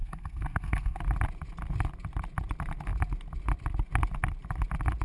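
A pony-drawn marathon carriage moving at speed over rough ground: a constant irregular clatter and rattle of the carriage and harness, over a low wind rumble on the microphone.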